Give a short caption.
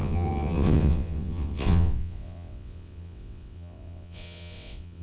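Sliding passenger doors of a 223 series 0-bantai train at a station stop.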